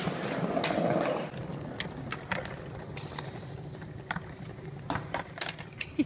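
Skateboard wheels rolling over pavement with sharp clacks of the board. Later comes a scatter of hard board impacts on concrete as a skater bails and the board clatters loose, the loudest about five seconds in.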